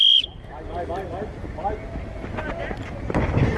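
A single loud blast on a referee's whistle, one steady high note lasting under a second at the start, followed by distant shouting voices.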